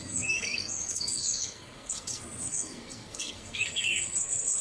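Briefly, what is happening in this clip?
Dawn chorus: several songbirds singing and calling over one another, with short chirps, thin high whistles and quick trills, over a faint low background hum.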